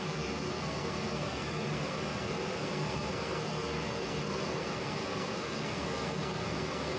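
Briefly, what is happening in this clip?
Small screw-on gas canister stove burner running with an open blue flame, a steady hiss.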